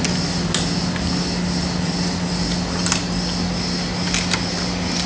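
Hot-air rework gun blowing, heard as a steady low hum under a faint hiss. One sharp tick comes about half a second in and a few fainter ticks follow later, as a scalpel chips at the cracked glass back of an iPhone 11 Pro Max.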